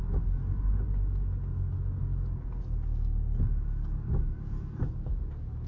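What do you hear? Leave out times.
Inside the cabin of a Toyota Crown Athlete hybrid driving on wet streets.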